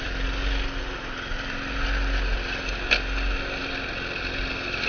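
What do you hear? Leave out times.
Small gas engine of a walk-behind rotary lawn mower running steadily as it is pushed across grass.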